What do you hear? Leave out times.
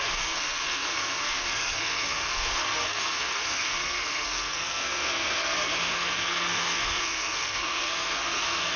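Electric angle grinder fitted with a flap disc, grinding and smoothing the edges of a metal bracket: a steady motor hum under a loud, dense hiss of the disc against the metal.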